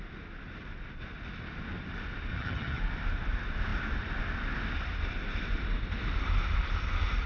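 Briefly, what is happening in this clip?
Wind rushing over a moving camera's microphone with the hiss of skis sliding on packed snow, growing steadily louder as speed picks up.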